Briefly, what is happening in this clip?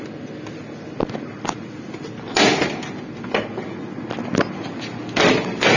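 Plastic casing parts of a laser printer being handled and fitted, making irregular sharp clicks and knocks.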